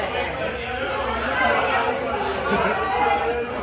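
Indistinct chatter: several voices talking at once, with no clear words.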